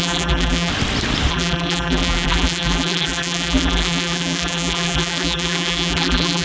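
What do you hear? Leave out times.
Outdoor ambience beside a wood fire under a spit-roasting pig.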